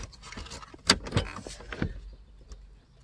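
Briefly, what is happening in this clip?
Plastic wiring-harness plugs and cables rustling and clicking as they are handled and pushed into place behind a BMW F11's centre console trim: a dense run of clicks and knocks.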